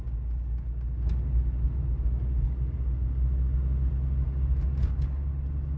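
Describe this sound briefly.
A car driving at steady speed, heard from inside the cabin: a continuous low rumble of engine and tyres on worn, patched asphalt, with a few faint brief clicks.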